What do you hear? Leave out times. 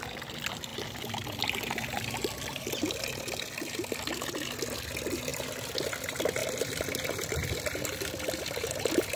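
Water from a stone wall fountain's spout pouring and trickling steadily into its stone basin, with irregular small splashes.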